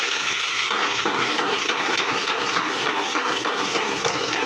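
Hammer blows on the sheet-metal front panel of an old Bedford truck: a regular knocking of about three strikes a second, starting about a second in.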